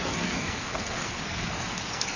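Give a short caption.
Heavy rain pouring steadily onto trees, leaves and the ground, a dense continuous hiss that swells lower and fuller now and then.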